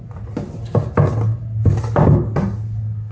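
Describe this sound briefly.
Cardboard packaging of an action camera being opened and handled: irregular taps, clicks and short scraping or rustling noises, a dozen or more through the stretch.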